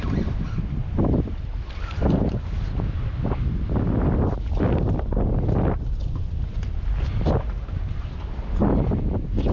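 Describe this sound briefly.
Wind buffeting the microphone with a steady low rumble, over small waves washing against the jetty rocks.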